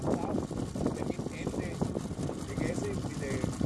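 People talking indistinctly, no words clear, over a steady low background noise.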